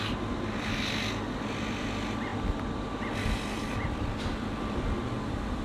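Steady mechanical drone of a laser cutting machine running, with rubbing and scraping twice as a hand handles the printed sticker sheet.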